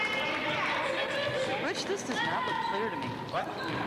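Busy school-gym sound during a youth basketball game: overlapping voices of players and spectators, with players' running footsteps and a basketball bouncing on the court, a couple of sharper thuds standing out.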